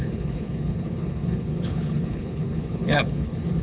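Indoor fan blower of a Temperzone OPA 550 package air-conditioning unit running, a steady low hum.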